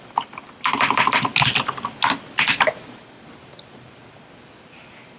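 Typing on a computer keyboard: three short runs of quick key clicks that stop about halfway through.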